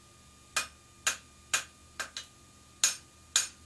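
Hand hammer striking red-hot coil spring steel on an anvil: about seven short, sharp blows at roughly two a second, drawing the bar out thin for a knife blade.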